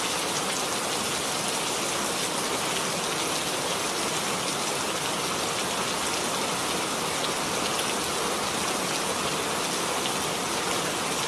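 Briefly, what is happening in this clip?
A steady, even hiss like falling rain that holds without change throughout.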